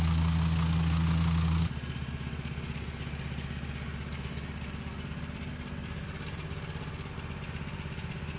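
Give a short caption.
Diesel engine of a compact construction machine running steadily.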